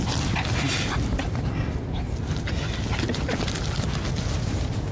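Quick, irregular footsteps and rustling through grass as a small papillon dog is chased across a meadow, with scattered short clicks and thuds over a low rumble of handling noise.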